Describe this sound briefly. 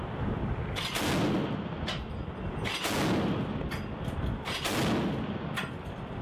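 Ship's crew-served deck guns firing at sea.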